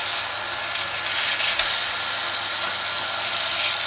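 Chicken burgers sizzling steadily in a nonstick pan on an induction hob, early in their frying while the patties are still pale.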